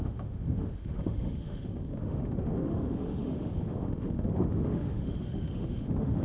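Spinning fishing reel being wound steadily to retrieve a lure, with fine gear ticking and whirring from the reel. Low wind rumble on the microphone underneath.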